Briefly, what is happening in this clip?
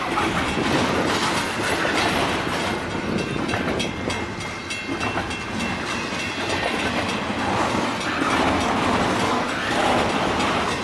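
Double-stack intermodal container train rolling past at close range: a steady rumble with the clickety-clack of its well cars' wheels on the rails.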